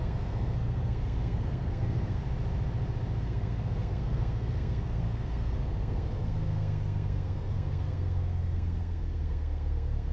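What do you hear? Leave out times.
Piper PA-28's single piston engine heard from inside the cabin, its note falling as the power comes back.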